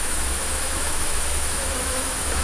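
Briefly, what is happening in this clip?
Honeybees buzzing close by, the buzz wavering in pitch as they fly past, over a steady high-pitched insect drone.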